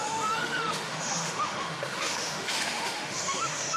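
Macaque calls: a run of short, wavering, high coos, with a few light clicks among them.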